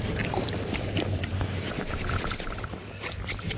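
Hands splashing in the slushy water of an ice-fishing hole, with scattered small clicks and knocks.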